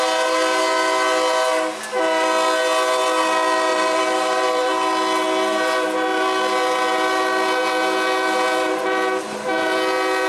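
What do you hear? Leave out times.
Diesel locomotive air horn sounding a long, steady multi-note chord, held almost without pause and broken only by five brief gaps.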